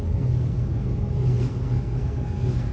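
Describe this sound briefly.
Combine harvester running steadily, heard from inside its cab.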